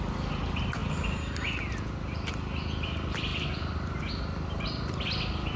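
Birds chirping: scattered short calls, with one falling call about one and a half seconds in, over a steady low background noise. A single sharp click about half a second in.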